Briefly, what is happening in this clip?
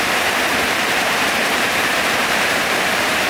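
Heavy rain falling: a loud, steady hiss of a downpour that does not let up.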